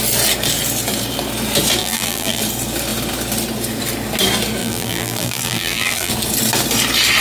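A metal utensil stirring thick, simmering onion gravy in a stainless steel pot, with soft scraping and light clinks against the pot and one sharp knock a little under four and a half seconds in.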